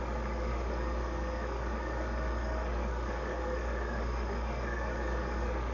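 Epilog laser cutter at work, with the steady rush and hum of its fume extraction blower and fans. Short stop-start whines come from the stepper motors driving the cutting head.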